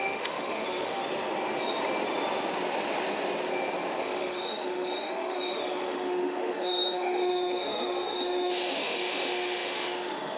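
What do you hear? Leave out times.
A JR 115 series electric multiple unit pulling into a station and slowing past, its wheels and brakes squealing in several steady high tones over the rumble of the cars.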